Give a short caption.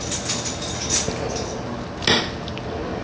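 Steel knife and fork cutting up a tender smoked chicken on a plate: soft scraping and handling with scattered sharp clinks of metal on the plate.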